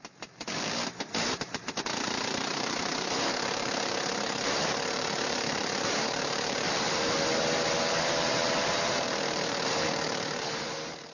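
Aircraft piston engine sputtering into life with a quick run of pops, then running steadily with a loud, rushing noise. It cuts off abruptly near the end.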